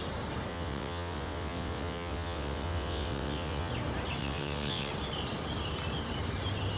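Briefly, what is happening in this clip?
Wind through leafy trees, a steady rustling hiss, with small birds chirping again and again in the background.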